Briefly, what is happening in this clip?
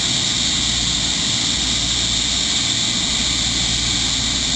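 Jet aircraft engines running steadily, a constant high whine over a low rumble, with no spool-up.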